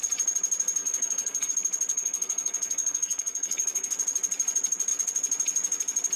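Fly cutter on an Archdale vertical milling machine taking a final pass across a cast iron face: a fast, even chatter of about twelve cutter strikes a second as the single tool hits the work each turn, with a steady high-pitched tone above it.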